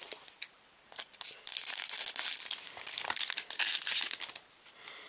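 A trading-card booster pack's wrapper being torn open by hand: a few small crinkles, then a dense burst of crackling and tearing starting about one and a half seconds in and lasting about three seconds.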